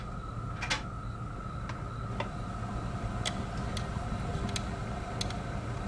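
Record player running with a faint steady hum, and scattered light clicks, roughly one every half second to a second, as the tonearm is handled over the spinning record before the needle goes down.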